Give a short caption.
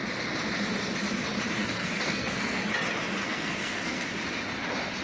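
Freight cars rolling past at close range: the steady rolling noise of steel wheels on rail, even throughout, with no locomotive passing.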